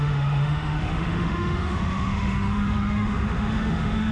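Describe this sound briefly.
Racing kart engine running hard.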